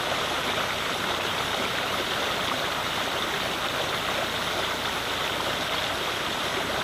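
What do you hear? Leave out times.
Shallow stream running over stones and riffles: a steady, even rush of water.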